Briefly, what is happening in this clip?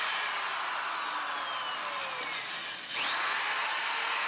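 Corded electric drill turning a 3/8 reamer through freshly installed knock-in valve guides in a big-block Chevy cylinder head, reaming out the hourglass narrowing left from pressing the guides in. The motor's whine rises and falls as the reamer loads.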